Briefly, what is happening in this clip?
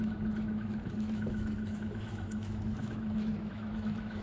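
Evinrude outboard engine idling with a steady low hum, holding the boat while a fish is fought on the rod.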